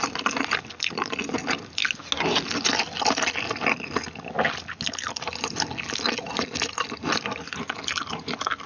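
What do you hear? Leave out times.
Wooden spoon stirring and pressing through rice mixed with seasoned cockle sauce in a ceramic bowl. It makes a continuous wet, sticky squelching full of small clicks.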